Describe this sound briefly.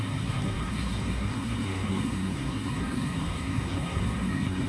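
Steady mechanical drone of running machinery.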